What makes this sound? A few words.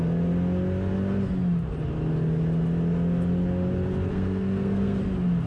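car engine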